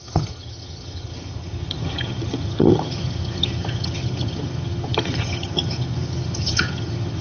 Sound effects > Human sounds and actions
crack open soda can and take a sip.
drink, satisfaction, soda, taste, thirst